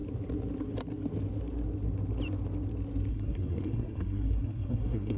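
Steady low rumble of wind and tyre noise picked up by a camera mounted on a moving road bicycle, with two sharp clicks about half a second and a second in.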